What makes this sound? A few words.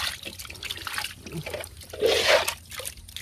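water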